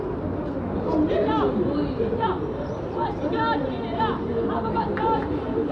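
Indistinct shouts and chatter of young footballers calling to each other during play.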